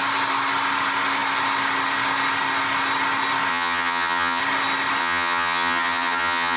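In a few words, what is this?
hair dryer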